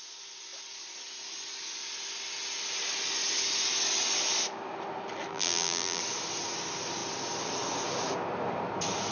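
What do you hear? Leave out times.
Air-fed gravity-feed spray gun spraying paint.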